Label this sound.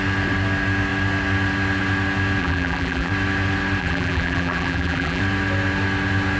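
hum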